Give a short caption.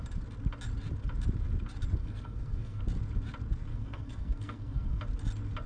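Wind and road rumble on a bicycle-mounted camera while riding with a dog trailer on asphalt, with a regular light ticking throughout.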